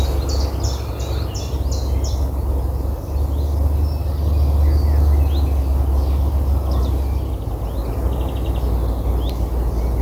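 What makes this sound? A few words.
songbird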